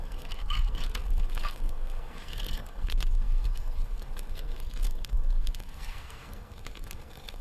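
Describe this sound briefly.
A small kindling fire of slightly damp wood crackling with scattered sharp pops, while split sticks are laid on it with brief wooden scrapes and knocks, over a low rumble.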